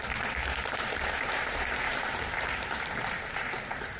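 Audience applauding, the clapping thinning out and fading near the end.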